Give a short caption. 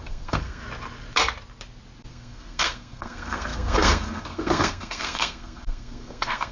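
Hands working on a folding e-bike's aluminium frame and fittings.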